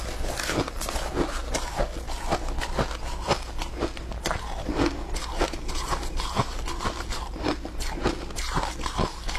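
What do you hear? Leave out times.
Shaved ice crunching as it is chewed, a rapid run of crisp crunches, mixed with a metal spoon scooping and scraping through the ice in the bowl.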